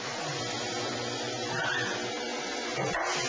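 Robotic screw-driving cell running: a steady machine hiss with several short bursts of mechanical sound from the screw feeder and driver.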